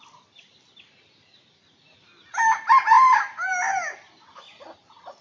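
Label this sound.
rooster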